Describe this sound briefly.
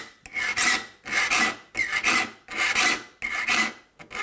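A saw file being pushed across the teeth of a handsaw clamped in a saw vise, sharpening it for a rip cut.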